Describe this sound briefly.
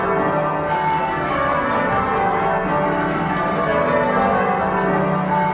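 A ring of ten church bells, tenor 19-3-15 cwt in D, rung full-circle in changes, heard from the ringing chamber below. The strokes follow one another in a steady, even stream, each row stepping down the scale from treble to tenor.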